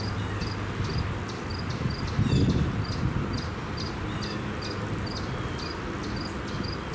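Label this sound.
insect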